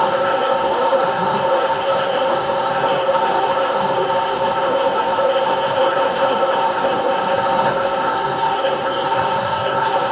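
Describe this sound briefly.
BEcom BE-SFB-60 spiral dough mixer running at its single set speed, its belt-driven spiral arm and stainless steel bowl turning, with a steady motor whine made of several held tones.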